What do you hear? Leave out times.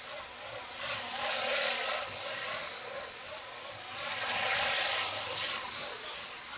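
Machinery noise of a chain-driven pallet conveyor and stretch wrapper running.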